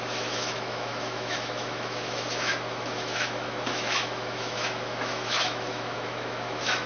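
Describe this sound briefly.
Short rubbing, swishing strokes as wet RedGard waterproofing membrane is spread and smoothed over fiberglass mesh tape in a shower corner. There are about a dozen strokes at uneven intervals.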